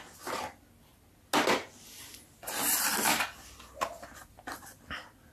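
Hot Wheels blister-card packaging being handled: cardboard and clear plastic rustling and clacking, with a sharp knock about one and a half seconds in and a longer rustle about a second later.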